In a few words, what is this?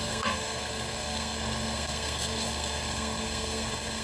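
spoon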